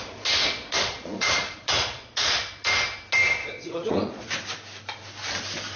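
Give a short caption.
Hammer blows on a white-hot iron bar at the anvil during forge welding.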